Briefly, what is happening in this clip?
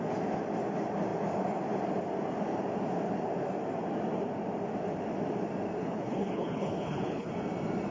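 Boston Orange Line subway train (Hawker Siddeley-built 01200-series cars) pulling into an underground platform, the cars running past with a steady loud rumble of wheels on rails.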